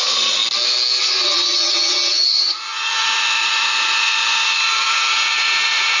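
Dremel rotary tool with a cut-off disc cutting into a plastic dash bezel. Its whine wavers in pitch as the disc bites, then about three seconds in, after a brief dip, it settles into a steady, even whine.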